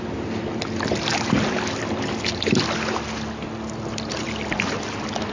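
Kayak paddling on open lake water: water washing against the hull, with two sharp knocks a little over a second apart, the paddle striking the kayak. A steady low engine drone from a motorboat on the lake runs underneath.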